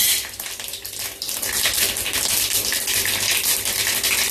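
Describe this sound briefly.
Mustard seeds spluttering in hot coconut oil in a kadai.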